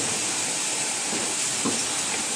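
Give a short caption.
Blow moulding machine for feeding bottles running.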